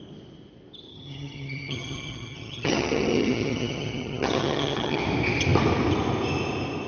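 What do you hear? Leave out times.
Badminton play on an indoor court.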